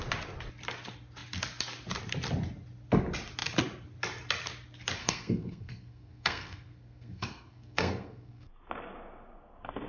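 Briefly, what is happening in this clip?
Irregular thumps and taps of a Bengal cat's paws landing and scrabbling on a hardwood floor as it pounces at a feather wand toy.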